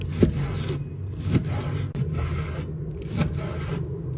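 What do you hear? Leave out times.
Cleaver slicing through raw beef on a wooden cutting board: faint strokes of the blade through the meat, with a few light taps as it meets the board.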